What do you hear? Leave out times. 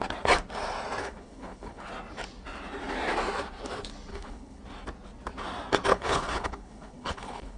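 Cardboard box being opened by hand: a utility knife slitting the packing tape, cardboard flaps and paper rubbing and rustling, with many sharp clicks and taps from handling.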